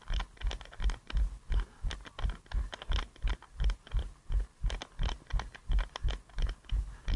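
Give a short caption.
A runner's footfalls jolting a head-mounted action camera.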